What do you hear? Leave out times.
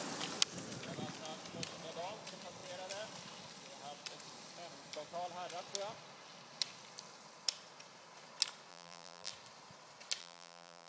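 Roller-ski pole tips striking asphalt.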